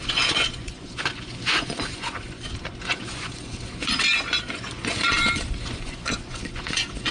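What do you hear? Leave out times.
A metal hand truck clanking and knocking as it is worked over rocks and stone pavers under a hot tub, in scattered sharp knocks and clinks.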